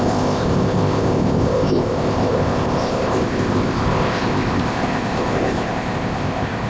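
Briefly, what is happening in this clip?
Class 170 Turbostar diesel multiple unit moving slowly along a platform, its underfloor diesel engines giving a steady low hum.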